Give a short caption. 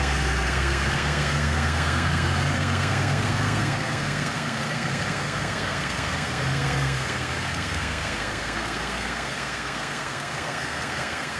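Steady rain falling on a paved street while motor vehicles drive through it, tyres hissing on the wet road.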